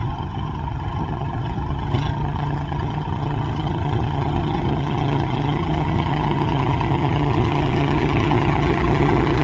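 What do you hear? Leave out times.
Sonalika DI 740 tractor's three-cylinder diesel engine running steadily while pulling a seed drill.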